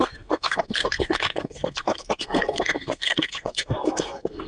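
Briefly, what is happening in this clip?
Close-up eating sounds: a wooden stick scraping and clicking against the inside of a cut bone while marrow is dug out, mixed with wet chewing and mouth smacks.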